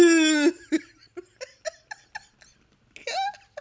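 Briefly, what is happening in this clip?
A woman laughing.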